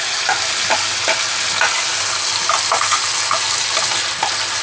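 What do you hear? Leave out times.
Spice paste frying in oil in an iron kadai, a steady sizzle, as a wet tomato-ginger-garlic paste is scraped into it from a steel bowl. A metal spatula clicks and scrapes against the bowl and pan many times.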